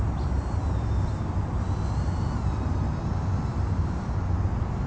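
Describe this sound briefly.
Steady low outdoor rumble of wind on the microphone.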